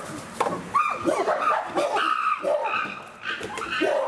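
Chimpanzees calling excitedly: a quick run of short, high, pitch-bending calls, with a sharp knock about half a second in.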